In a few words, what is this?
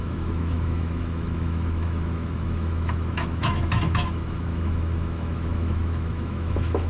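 air wrench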